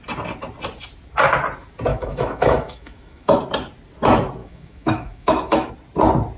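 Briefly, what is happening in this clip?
A dozen or so irregular clinks and knocks of steel parts and an open-end spanner being handled and set down on a small milling rotary table on a wooden bench, some with a short metallic ring.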